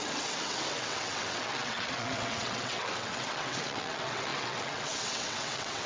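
Korean savoury pancakes (jeon) frying in oil on a flat griddle: a steady, loud sizzle and hiss, swelling at times.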